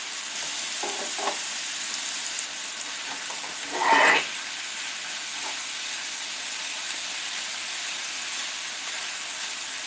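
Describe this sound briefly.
Ground beef and diced kielbasa sizzling steadily as they brown in a stainless steel skillet. A spatula clicks and scrapes against the pan now and then.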